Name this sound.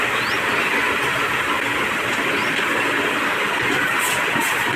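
plastic container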